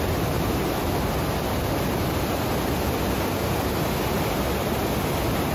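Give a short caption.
The Rhine Falls, a broad river waterfall in heavy flow, making a steady, even roar of plunging and churning water.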